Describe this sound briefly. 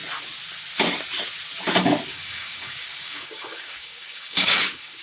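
A spatula stirring and scraping boiled cabbage through spiced oil and masala in a metal wok, over a steady sizzle of frying. There are many short scrapes, and a few louder clatters against the pan.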